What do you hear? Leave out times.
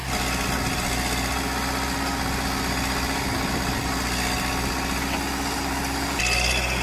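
Diesel engines of a JCB 3DX backhoe loader and a Kubota MU4501 tractor running steadily.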